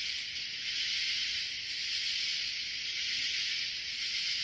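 A steady, high-pitched hiss that holds even and unbroken, with no separate events in it.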